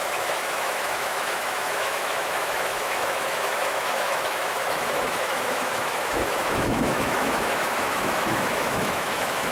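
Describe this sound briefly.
Heavy rain pouring steadily onto trees, leaves and grass, an even hiss throughout.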